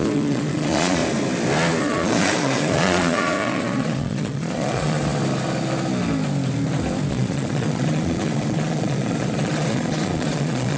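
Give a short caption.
Honda Astrea Grand race-tuned 100 cc single-cylinder four-stroke engine with an open racing exhaust, revved in a string of quick throttle blips.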